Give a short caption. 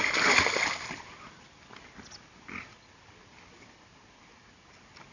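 Dogs swimming and wading in lake water.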